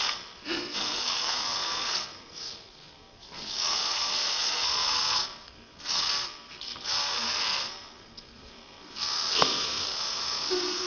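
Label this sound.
hair spray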